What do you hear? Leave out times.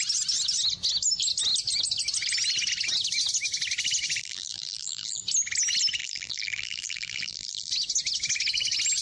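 Bird-lure recording of a noisy flock of small songbirds: a dense, loud, unbroken chorus of high, rapid chirps and twitters, with a lower note repeated in short series again and again beneath it.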